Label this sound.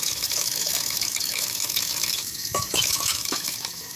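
water tap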